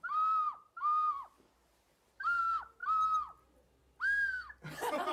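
Ocarina playing five short notes in steps: two, two a little higher, then one higher still, each sagging in pitch as the breath runs out. Laughter and chatter break in near the end.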